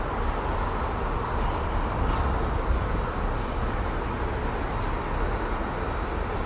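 Steady outdoor background noise: a low rumble under a hiss, with a brief faint high chirp about two and a half seconds in.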